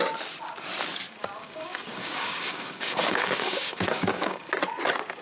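Handling noise from a Dots candy package being gripped and turned close to the microphone: irregular clicks and rustles, loudest about three seconds in.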